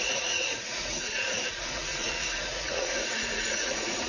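Bench grinder with a belt-sander arm running, a rusty steel hatchet head held against the abrasive belt to grind the rust off to bare metal; a steady, unbroken grinding noise over the motor's hum.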